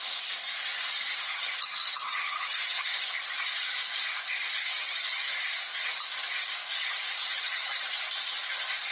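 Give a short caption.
Steady rain falling, a continuous hiss with fine patter.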